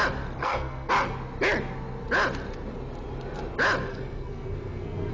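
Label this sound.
dog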